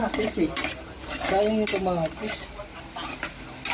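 Metal spoon scraping and clinking against a rice cooker's inner pot while stirring sardines, with a few sharp clicks scattered through.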